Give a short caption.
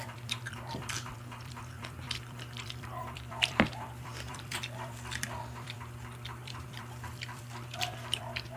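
Close-miked eating: several people chewing and lip-smacking on grilled barbecue skewers, many small wet clicks.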